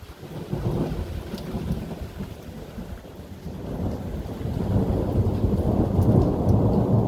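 Rolling thunder rumbling over falling rain, swelling from about half a second in to its loudest near the end, with faint raindrop ticks above it.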